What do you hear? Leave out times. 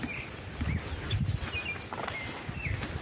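Insects droning steadily in one continuous high-pitched tone.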